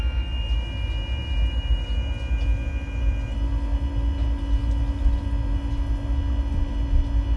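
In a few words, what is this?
water pump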